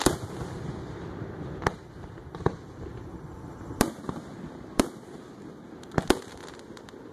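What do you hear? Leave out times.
Aerial fireworks going off.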